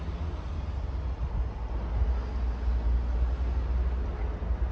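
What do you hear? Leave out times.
Steady road traffic: cars and trucks passing on a multi-lane road, heard as a continuous wash of tyre and engine noise over a heavy low rumble.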